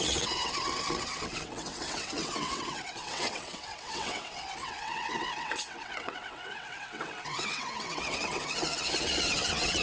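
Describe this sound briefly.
Whine of a Tamiya CC02 radio-controlled crawler's electric motor and low-gear transmission, rising and falling in pitch as the throttle changes.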